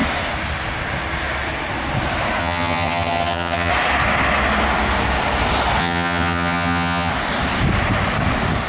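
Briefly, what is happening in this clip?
Gusty wind ahead of a thunderstorm, a steady rushing that swells and eases, with irregular low thumps of wind buffeting the microphone.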